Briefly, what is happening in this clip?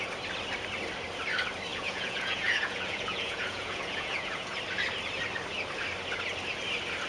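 A large flock of white Novogen parent-stock chickens clucking and calling, a dense, continuous chatter of many birds.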